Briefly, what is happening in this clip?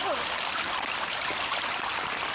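Shallow rocky creek babbling and trickling over stones, steady throughout.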